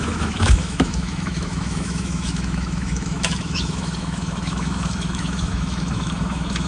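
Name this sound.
boat motor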